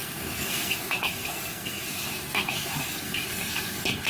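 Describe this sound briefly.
Chicken fried rice sizzling in a large iron wok while a steel ladle stirs and scrapes it, with frequent sharp clinks of the ladle on the pan.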